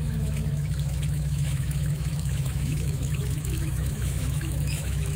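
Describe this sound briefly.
Shallow water trickling over a wet concrete path and along timber edging, over a steady low rumble.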